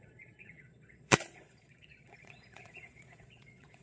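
A single sharp, loud shot from a fishing airgun about a second in, fired at fish near the surface. Birds chirp in the background throughout.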